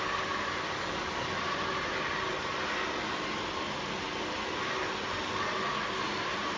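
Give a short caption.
Ameribot 720 robot vacuum cleaner running as it sweeps up spilled powder on a hard wooden surface: a steady whirr of its suction fan and brushes, with a faint whine that wavers in pitch now and then.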